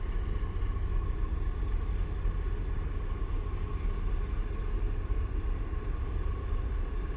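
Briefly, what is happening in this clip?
Steady drone of a large container ship and its escort tug running their engines at slow speed close by. Under it runs a heavy low rumble, and several steady whining tones sit on top.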